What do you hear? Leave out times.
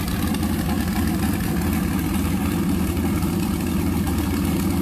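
Turbocharged LS V8 in a race Mustang, just started and idling steadily.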